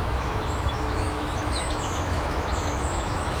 Soundscapes > Nature
Le Soler Lac south side XY - 2025 04 11 12h15
Added 40db in post! Zoom H2n XY mode, probably set around 4 gain ish? Recorded at "le soler" in the south of france the 2025 04 11 near 12h15 Also a contribution to Dare2025-05, for recording a bird sound.
ambience, birds, Dare2025-05, france, H2N, lesoler, soundscape, XY, zoom